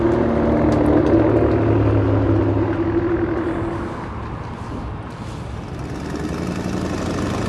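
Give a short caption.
Biplane's piston engine and propeller running steadily.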